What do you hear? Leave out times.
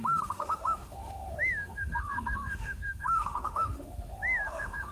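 Zebra dove (perkutut) cooing.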